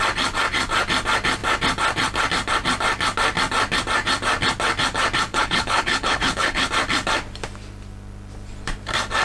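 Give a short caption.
Fine crosscut-toothed Tamiya hobby saw cutting through the pour stub of a resin part with quick, rapid back-and-forth strokes.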